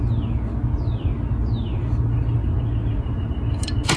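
A single sharp click near the end over a steady low hum, with three faint, quick falling chirps in the first two seconds.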